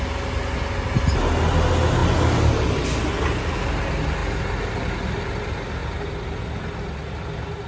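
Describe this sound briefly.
Diesel railcar engine running steadily with a deep rumble and a steady drone.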